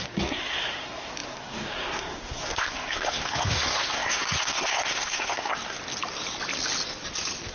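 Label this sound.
fish splashing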